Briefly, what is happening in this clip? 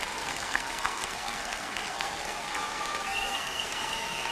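An audience applauding at length, with many voices shouting and whooping through the clapping.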